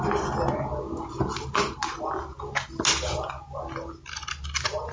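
Paper pages of a small notebook being handled and turned: soft rustling and rubbing, with two sharp clicks, one about two seconds in and one about three seconds in.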